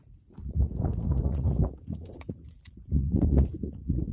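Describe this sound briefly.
Goats browsing a dry, thorny shrub close by: rustling and crackling of branches as they tug and chew, in two louder stretches.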